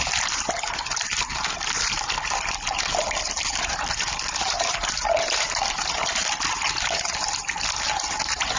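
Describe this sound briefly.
Black nylon toiletry bag handled close to the microphone: continuous crinkling and rustling of the fabric, with many small irregular clicks.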